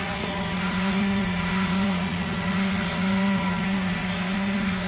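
A steady low hum, one pitch with a ladder of fainter higher overtones, unchanging in level.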